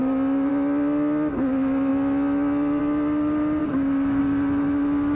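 Motorcycle engine pulling up through the gears: a rising engine note that drops twice as it shifts up, about one and a half and three and a half seconds in, then holds steady.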